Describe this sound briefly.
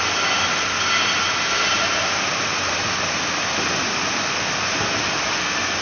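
Steady, loud mechanical roar of industrial background noise.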